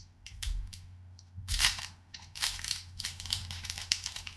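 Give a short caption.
Foil wrapper of a Pokémon trading-card booster pack crinkling in the hands as it is torn open and crumpled, in a run of irregular crackly rustles.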